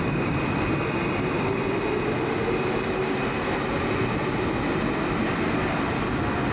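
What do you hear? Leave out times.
Alstom AS2002 metro trains running through an underground station with a steady rumble.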